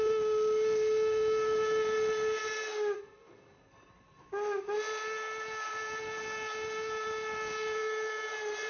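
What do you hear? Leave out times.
Norfolk and Western #475's steam whistle blowing four blasts, long, long, short, long: the grade-crossing signal. Each blast carries a hiss of escaping steam.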